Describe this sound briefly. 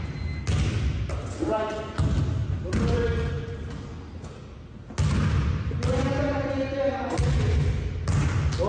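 Basketballs bouncing on a hardwood gym floor: irregular thuds, many over the span, each ringing briefly in the large hall.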